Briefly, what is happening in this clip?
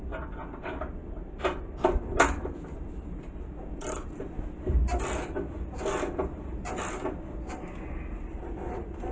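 Irregular metallic knocks and clanks of tools and gloved hands working on an electric motor's mounting while the drive belts are tensioned.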